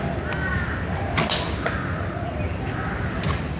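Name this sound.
bird chirps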